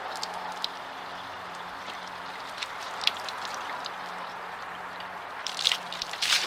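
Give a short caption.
Water from a garden hose running steadily into a Ford Model A radiator as it is filled for a flow test.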